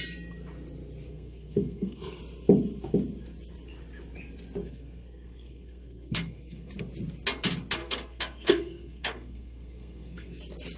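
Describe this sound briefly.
Aerosol cleaner hissing in a run of short and longer bursts into a dump truck door lock mechanism, flushing out the built-up dirt that keeps the lock from latching.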